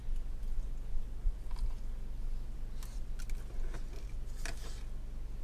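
A person biting into and chewing a slice of frozen ice cream pie with a chocolate crust: short, scattered crunching and mouth noises over a steady low hum.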